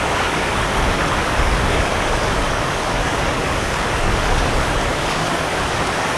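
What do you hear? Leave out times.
Vehicles driving through deep standing water on a flooded road: a steady rush of tyres ploughing and splashing through the water.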